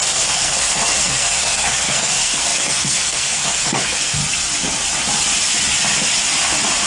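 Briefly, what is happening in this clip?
Singhara fish frying in oil.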